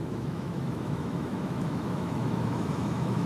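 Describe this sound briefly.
A road vehicle approaching on the street, its engine and tyre noise growing steadily louder.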